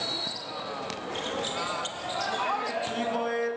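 Live indoor basketball play: a ball dribbled on the court floor and sneakers squeaking, under the voices of players and spectators echoing in the hall.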